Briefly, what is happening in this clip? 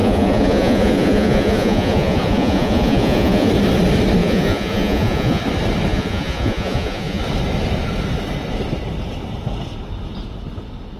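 Freight train of open high-sided goods wagons rolling past, wheels clattering over the rails.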